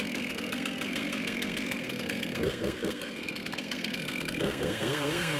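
Stihl MS311 two-stroke chainsaw running just after a warm start, steady, with its revs rising and then falling back near the end.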